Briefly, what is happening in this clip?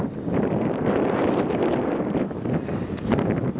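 Wind blowing across the microphone: a steady rushing noise.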